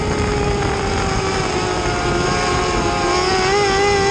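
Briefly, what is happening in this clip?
Mini late model dirt-track race car's engine running hard, heard from inside the cockpit.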